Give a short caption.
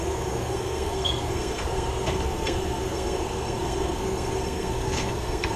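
A steady hum, with a few light clicks and ticks scattered through it from hands working the rope and plastic handle of a paramotor's recoil pull starter.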